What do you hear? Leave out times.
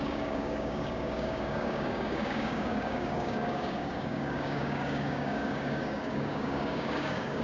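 Outboard motors of small boats running steadily, a continuous engine hum with wind and water noise underneath.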